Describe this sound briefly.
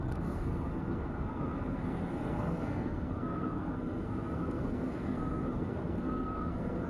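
Steady road and engine noise heard from inside a car driving at highway speed.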